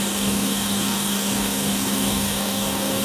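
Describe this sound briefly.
Steady hum of a robotic machine tool's spindle running, a low tone with a few fainter higher overtones over a background hiss.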